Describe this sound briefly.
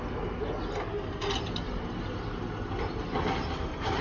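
CNG-fuelled Dadee Scorpion automated side-loader garbage truck running at a distance, with several sharp knocks and clanks.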